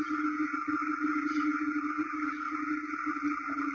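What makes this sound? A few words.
drone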